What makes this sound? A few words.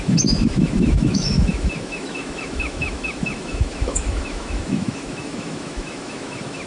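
bird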